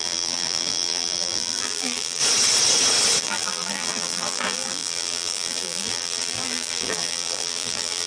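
A steady, high-pitched chorus of insects, with a few sharp clicks and knocks about three and a half, four and a half and six and a half seconds in.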